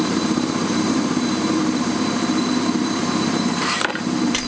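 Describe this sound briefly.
Stationary edge belt sander running steadily while small steel flat-bar pieces are pressed against the moving sanding belt and ground.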